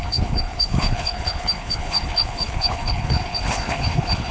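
Wind buffeting the microphone in uneven gusts, with a high, even run of short chirps, about five a second, that stops shortly before the end.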